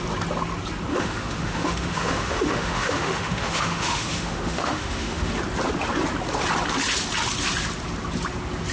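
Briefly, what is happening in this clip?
Water trickling and sloshing in a plastic tub with a Siberian husky sitting in it.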